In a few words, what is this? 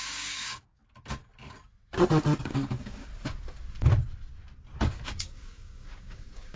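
drill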